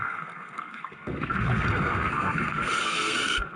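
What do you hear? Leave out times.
Scuba breathing through a regulator underwater.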